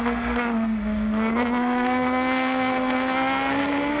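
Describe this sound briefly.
Suzuki GSX-R1000 (2008) inline-four engine heard onboard at race pace, its revs rising and falling through corners and gear changes.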